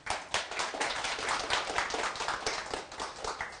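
Audience applauding, with dense clapping that thins out toward the end.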